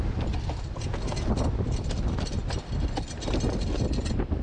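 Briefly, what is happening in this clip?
Wind buffeting the microphone with a heavy rumble, cut through by many short crackles and knocks from the rope and gaff being handled while a mahi-mahi is hauled up the rock.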